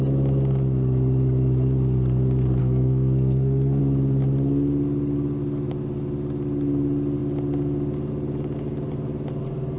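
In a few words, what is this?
truck engine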